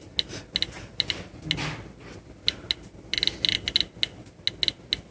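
Geiger counter clicking at random intervals, several clicks a second with a quick flurry about three and a half seconds in. Each click is one detected radiation event.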